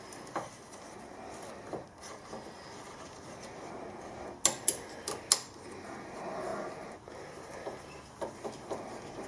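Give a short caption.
Steel boring-head parts and Allen cap screws being handled and fitted together by hand: scattered light clicks and metal-on-metal clinks over soft rubbing and handling noise.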